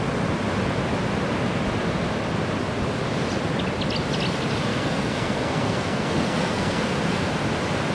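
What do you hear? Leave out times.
Rough ocean surf breaking on a sandy beach at high tide: a steady, unbroken rushing wash of many waves, with wind.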